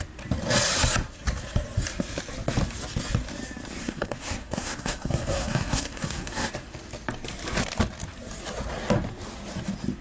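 Cardboard shipping case being opened and handled: irregular cardboard scraping, rustling and knocking, with a longer scraping rush about a second in and sharp knocks near the end.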